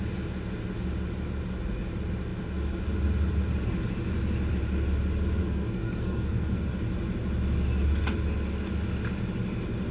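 A lobster boat's engine running steadily: a low rumble that swells and eases a few times. A light click about eight and a half seconds in.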